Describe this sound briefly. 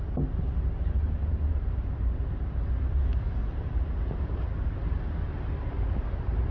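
Outdoor background noise of distant traffic: a steady low rumble.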